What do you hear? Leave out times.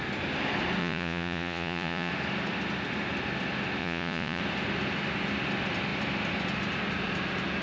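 Diesel engine of a 500 kVA Powercity generator set running up from idle at about 840 RPM to its rated 1800 RPM, with a few rising swells in speed before it settles into a steady drone. It reaches a steady 230 V output after its crankshaft oil seal was replaced.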